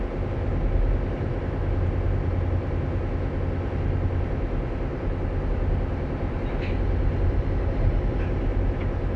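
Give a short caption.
Ships' diesel engines running steadily in a deep, even drone with a low hum, as a tugboat works a frigate off its berth.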